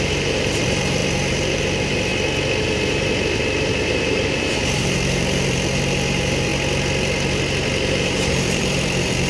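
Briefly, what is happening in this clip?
Tractor-powered thresher running steadily while its blower throws straw through the chute onto a trolley: a constant engine drone with a steady higher whine.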